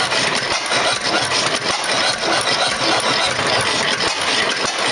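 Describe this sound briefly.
Circa 1903 tank-cooled Challenge hit-and-miss engine running, with a steady, busy mechanical clatter.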